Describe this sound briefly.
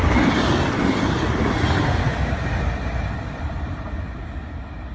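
An electric locomotive hauling a regional passenger train passes at speed, with rumble and wheel-on-rail noise.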